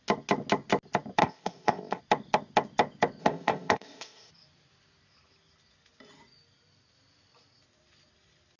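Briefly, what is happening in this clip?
Cleaver knocking on a thick round wooden chopping block.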